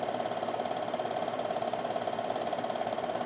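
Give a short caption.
Film projector running steadily, the even mechanical whir of its film-advance mechanism with a constant tone.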